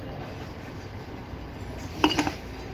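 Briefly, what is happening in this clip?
Metal clinks of tools and parts against the opened Toyota Corolla front-wheel-drive gearbox, over a steady low background noise.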